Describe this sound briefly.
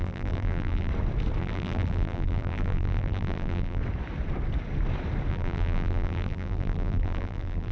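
Riding a mountain bike over a rough dirt and gravel trail: heavy wind rumble on the camera's microphone with scattered rattles and knocks from the bike over stones.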